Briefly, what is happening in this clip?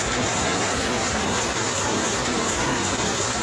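Pizza box making machine running, with corrugated cardboard sheets passing through its rotary die-cutting rollers: a steady, fast mechanical clatter over a constant hum.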